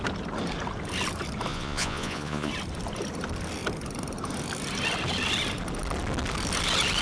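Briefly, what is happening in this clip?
Heavy wind buffeting the microphone on open water, a loud steady rumble with scattered small clicks and knocks from the kayak.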